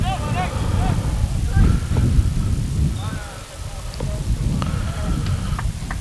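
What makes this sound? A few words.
players shouting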